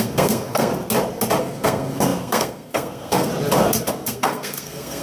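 Long kitchen knife scraping the scales off a white seabream: a quick series of short scraping strokes, about three a second, with a brief pause about two and a half seconds in.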